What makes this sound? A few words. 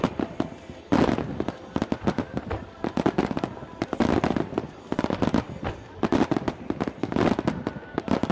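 fireworks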